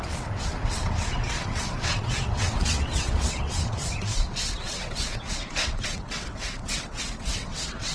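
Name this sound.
spray bottle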